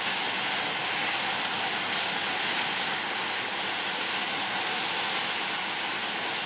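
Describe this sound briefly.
A John Deere X9 1100 combine harvester runs steadily under load while threshing wheat, a loud rushing machine noise.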